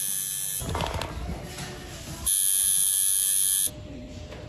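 Tattoo machine buzzing in short runs: it stops about a second in, runs again for about a second and a half in the middle, then stops, with low rustling in the pauses.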